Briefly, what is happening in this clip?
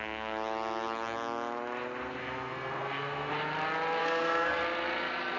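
Piston-engined propeller aircraft flying by.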